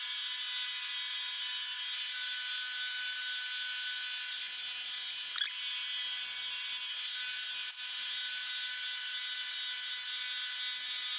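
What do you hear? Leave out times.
Milling machine running as a two-flute end mill cuts a keyway slot in a steel engine crankshaft, widening it by a half-millimetre step-over.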